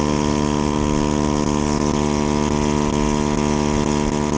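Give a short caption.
Honda Ruckus scooter's 49cc four-stroke single-cylinder engine running at a steady cruising speed, with wind rushing over the microphone.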